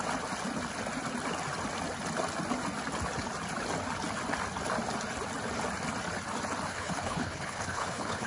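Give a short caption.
Small shallow stream running steadily, its water splashing down a low step into a shallow pool.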